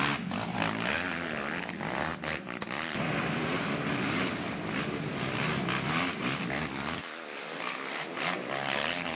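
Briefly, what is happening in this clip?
Racing ATV engines revving hard and easing off in turn as quads power past, heard across a string of short clips.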